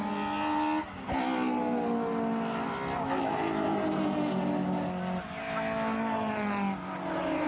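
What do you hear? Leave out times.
Several racing hatchback engines revving hard through a corner, one after another, their pitch climbing and dropping with throttle and gear changes.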